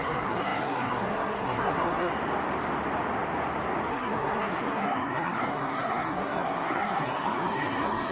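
Steady rushing background noise with an unclear murmur of voices and no distinct events.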